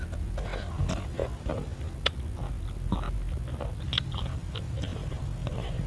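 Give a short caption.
Close-up crunching and chewing of crisp unripe green mango: irregular sharp crunches and wet mouth sounds over a steady low rumble.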